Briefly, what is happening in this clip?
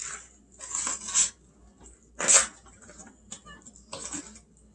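A spoon stirring thick, stiffening bread dough in a mixing bowl: irregular scrapes and knocks against the bowl.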